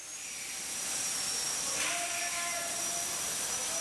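Steam locomotive letting off steam: a steady hiss that swells in over the first second, with a thin high whine running above it.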